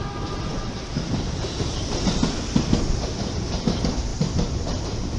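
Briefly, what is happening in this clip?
Tsurumi Line electric train passing out of view, its wheels clattering over rail joints in a low rumble that grows louder.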